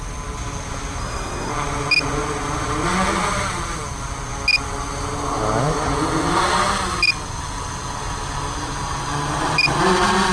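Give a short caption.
Tricopter's electric motors and propellers humming overhead, the pitch rising and falling several times as the throttle is worked to bring it down.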